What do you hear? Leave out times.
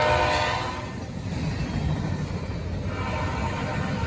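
Canadian National freight train passing close by: the diesel locomotives rumble past.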